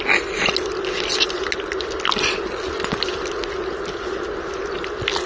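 Wet mud being scraped and squeezed by hand while a thin stick probes a water-filled crab burrow: scattered wet crackles and clicks over a steady low hum.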